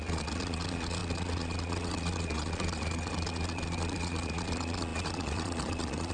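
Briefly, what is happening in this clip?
Drag car engines at the starting line running with a deep steady drone and a thin high whine.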